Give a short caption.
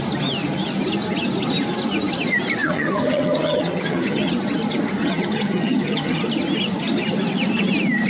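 Outdoor chorus of small birds.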